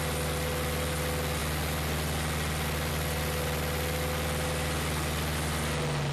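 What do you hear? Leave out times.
Case IH 845 tractor's diesel engine running loud and steady.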